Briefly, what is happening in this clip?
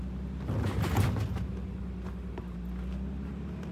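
Car driving: a steady engine and road drone.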